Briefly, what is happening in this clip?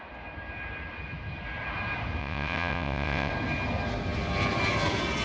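Twin-engine jet airliner climbing out after take-off and passing overhead.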